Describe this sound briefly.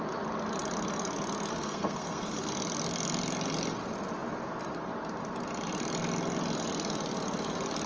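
A car driving along a town road: steady engine and tyre noise, with a higher hiss that swells and fades several times.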